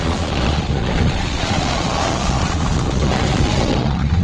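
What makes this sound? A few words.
wind noise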